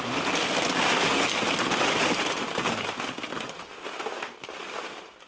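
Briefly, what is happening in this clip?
Hollow plastic ball pit balls clattering against one another as a person moves through a car packed with them.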